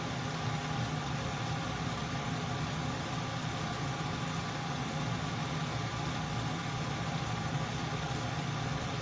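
Kitchen range-hood extractor fan running, a steady low hum with an even whooshing noise over it.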